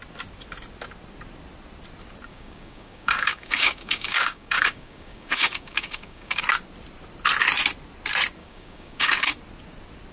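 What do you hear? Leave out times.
Hard plastic clicking and clacking from a Chupa Chups dragon lollipop-holder toy handled and worked by hand, its jointed arms and jaw mechanism moving. A few faint ticks.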